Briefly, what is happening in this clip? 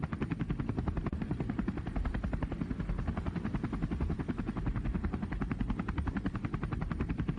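DJI Phantom quadcopter's motors and propellers whirring steadily, heard from the onboard camera, with a fast, even pulsing.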